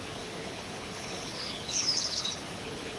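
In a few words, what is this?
bird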